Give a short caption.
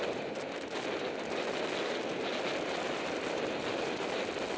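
Wind rushing over the microphone of a camera on a cyclocross rider in motion, mixed with the constant rattling and knocking of the bike and camera over rough ground.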